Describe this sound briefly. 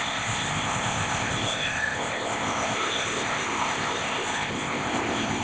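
Sawmill saw cutting lengthwise through a red meranti log: a loud, steady whining screech that carries on unbroken.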